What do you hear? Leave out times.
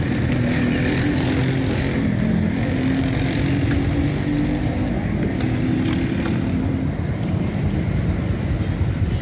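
Small motorcycles and scooters running past on a street, with a steady traffic rumble.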